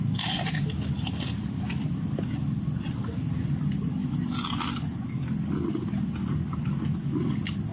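Two short slurps as river snails (langkitang) are sucked out of their shells, about half a second in and about four and a half seconds in. Crickets chirr steadily throughout.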